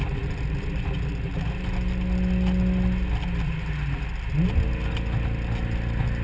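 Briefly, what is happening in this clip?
2003 SVT Mustang Cobra with the top down, cruising at freeway speed: a steady rush of wind and road noise.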